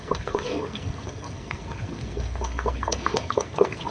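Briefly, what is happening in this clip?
Fox lapping raw egg from an enamel bowl.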